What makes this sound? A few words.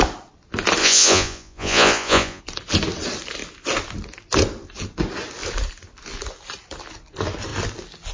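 slime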